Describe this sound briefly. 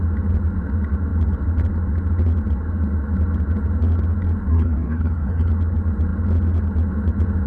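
Strong wind buffeting the microphone of a bike-mounted Garmin VIRB action camera at riding speed: a loud, steady low rumble.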